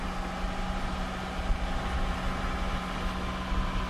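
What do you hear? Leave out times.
A sailing catamaran's starboard engine running steadily while the boat motors: an even, unchanging drone with a low rumble beneath it.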